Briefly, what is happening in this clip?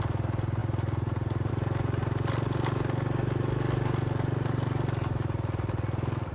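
Small motorcycle engine running steadily while ridden along a dirt track, with a few short knocks.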